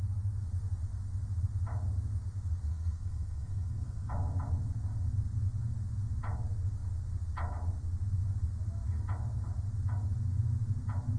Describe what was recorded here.
fences on yacht. recorded with contact microphone